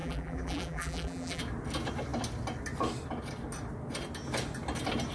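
Scattered light metallic clicks and clinks of hand tools and brake hardware being worked at a car's front brake, with one sharper clank about three seconds in and a quick run of clicks near the end.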